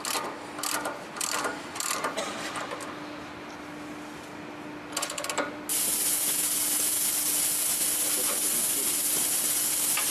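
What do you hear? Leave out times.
Pipe-handling machinery in a pipelay vessel's firing line: a steady machine hum.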